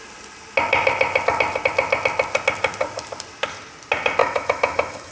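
Chef's knife rapidly chopping garlic on a wooden cutting board, about nine quick knocks a second with a brief ringing to each. The chopping comes in two runs, starting about half a second in, with a single chop near the end.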